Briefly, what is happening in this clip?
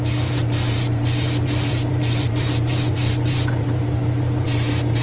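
Gravity-feed airbrush spraying white paint onto a small diecast truck body: a steady hiss of air and paint, briefly broken many times, over a steady low hum.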